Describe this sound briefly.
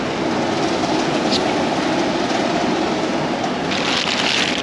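Clothing and a black plastic trash bag being handled.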